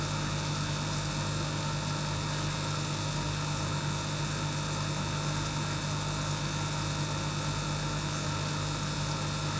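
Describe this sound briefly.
Aquarium air pump giving a low, steady electric hum, with an even hiss beneath it.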